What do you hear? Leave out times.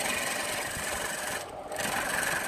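Lathe chisel cutting into a spinning wooden blank on a wood lathe: a continuous scraping, rasping noise of the tool shaving the wood.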